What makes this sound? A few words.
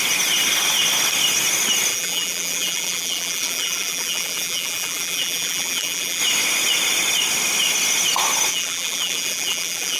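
insects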